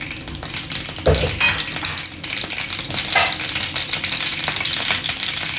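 Mustard seeds sizzling in hot coconut oil in a frying pan, with a rapid crackle of small pops as the seeds begin to splutter, the sign that the oil is hot enough for tempering.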